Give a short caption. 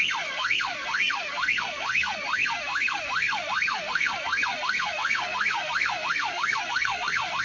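Avro Shackleton stall warning tone generator sounding a warbling, frequency-modulated tone whose warble quickens as the simulated angle of attack rises.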